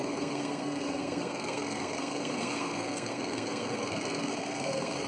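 Steady mechanical room noise: an even hiss with a constant low hum and no separate events.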